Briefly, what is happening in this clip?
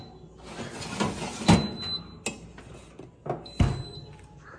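Chrome wire racks of a Wolf Gourmet Elite countertop convection toaster oven clanking and rattling as they are slid and pushed in. Short high beeps from the oven's control panel sound several times in between.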